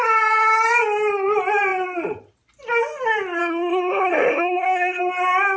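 A husky howling: two long, wavering howls with a short break for breath between them.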